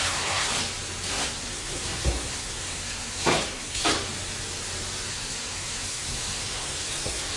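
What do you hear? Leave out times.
Spray foam gun hissing as it sprays polyurethane foam insulation between floor joists, over a steady low hum.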